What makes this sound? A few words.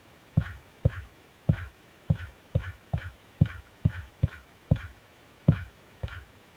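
knock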